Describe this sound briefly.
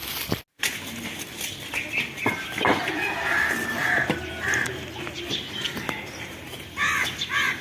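Birds calling over quiet outdoor ambience, broken by a few sharp clacks of fired bricks being handled.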